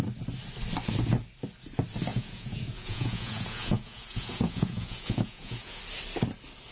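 Clear plastic bag rustling and crinkling as hands handle it close to the microphone, with scattered short handling knocks.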